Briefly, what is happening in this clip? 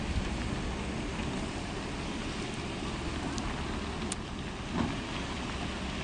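Kobelco crawler excavator's diesel engine running steadily as it digs, with gritty scraping of sand and stones around the bucket.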